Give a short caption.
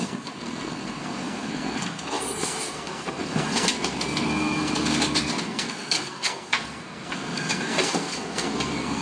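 Automated side-loader garbage truck at work: its diesel engine revs up and falls back again and again as the hydraulic arm lifts and dumps carts, with knocks and clanks from the arm and carts.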